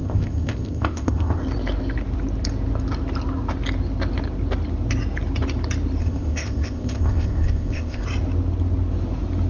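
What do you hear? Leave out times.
Close-up chewing and biting of spicy chicken ramen noodles, with many short, sharp mouth clicks and smacks. A steady low hum runs underneath.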